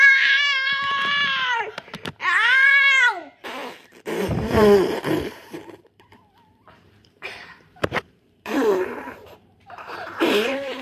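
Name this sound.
voice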